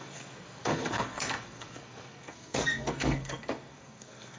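A room door being shut and latched: two short clusters of clicks and knocks, about a second in and about three seconds in.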